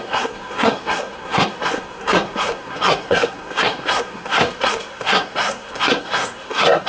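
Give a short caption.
AutoPulse mechanical CPR device running on a manikin.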